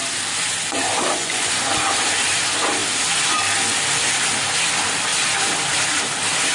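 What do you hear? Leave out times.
Onion-garlic masala paste frying in oil in a metal kadhai, a steady sizzle.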